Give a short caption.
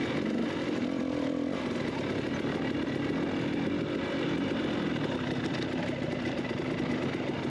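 Dirt bike engine heard from on the bike, revving up and down with the throttle while riding a rough trail.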